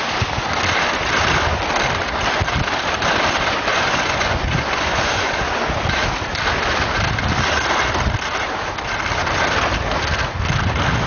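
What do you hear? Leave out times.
Skis sliding and scraping over snow on a downhill run, a steady rushing hiss with small scrapes, and wind buffeting the microphone.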